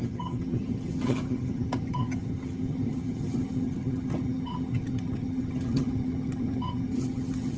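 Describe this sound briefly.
A steady low electrical hum throughout, with about six short, faint beeps from a checkout barcode scanner as items are rung up, and scattered light clicks and rustles.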